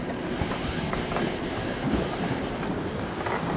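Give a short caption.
Steady rumbling wind on the microphone with surf noise, broken by scattered knocks and clicks.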